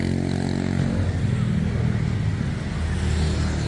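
A motor engine running with a low, steady hum, strongest in the first second, easing off, then growing again near the end.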